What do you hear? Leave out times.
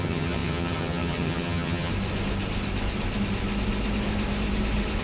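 Bus diesel engine running loudly under way, heard from the cab right beside the engine cover, its note rising and falling with engine speed.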